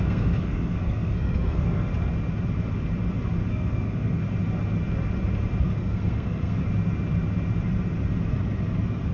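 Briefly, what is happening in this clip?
Steady cabin rumble of a Boeing 777-200ER taxiing after landing, its engines at idle, with a faint steady high whine above the low hum.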